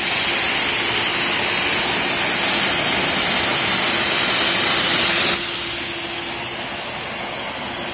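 High-pressure washer wand spraying water onto a car's hood: a loud, steady hiss that cuts off suddenly about five and a half seconds in, leaving a quieter steady hum with a faint tone underneath.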